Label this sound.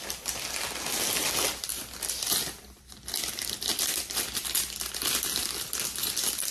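bag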